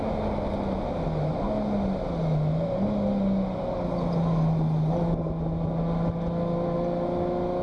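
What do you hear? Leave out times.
Race car engine heard from inside the stripped cabin under load on track.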